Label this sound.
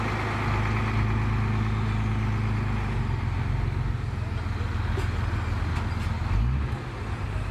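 truck engine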